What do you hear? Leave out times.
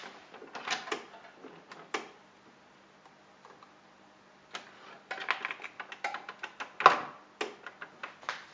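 Keurig single-serve coffee maker being worked by hand.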